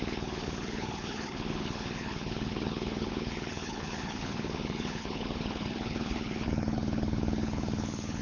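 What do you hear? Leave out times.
Homemade table circular saw running and cutting waru (sea hibiscus) wood: a steady motor hum under the hiss of the spinning blade.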